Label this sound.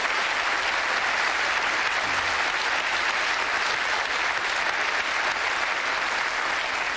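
audience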